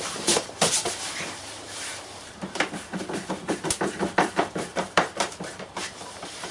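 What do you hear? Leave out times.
Wood scraping and rubbing from hand tools working pine boards, in runs of short rasping strokes.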